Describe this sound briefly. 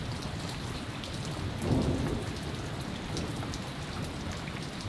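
Steady rain falling.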